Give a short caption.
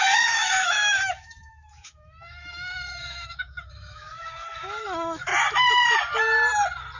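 Hens clucking and a rooster crowing.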